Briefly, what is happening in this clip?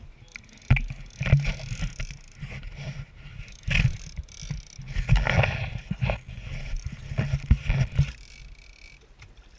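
Sea water sloshing and splashing around a camera lowered over the side of a small boat and under the surface, with many sharp knocks and bumps.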